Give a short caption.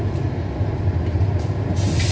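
Scattered knocks of a chef's knife on a wooden cutting board while slicing a bell pepper, over a steady low hum.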